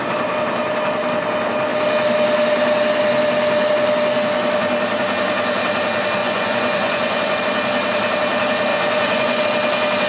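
Metal lathe running with a steady whine while its cutting tool turns down the diameter of a 50 mm steel bar. A brighter hiss joins about one and a half seconds in.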